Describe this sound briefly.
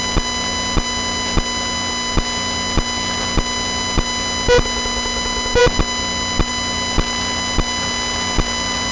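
Electrical line noise from a USB floppy drive formatting a disk, picked up by headphones sharing its front panel: a steady whine of many high tones over faint hiss.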